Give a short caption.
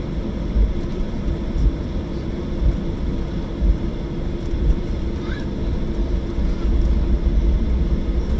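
Jet airliner taxiing, heard from inside the passenger cabin: a steady low rumble with a constant hum and a few light knocks.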